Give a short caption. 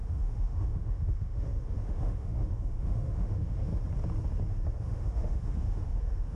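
Steady low wind rumble and buffeting on the microphone as the camera moves at speed behind a two-dog team on a snow trail.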